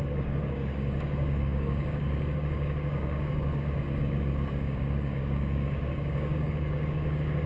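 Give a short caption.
A 4x4 off-road vehicle's engine running as it drives along a snowy track.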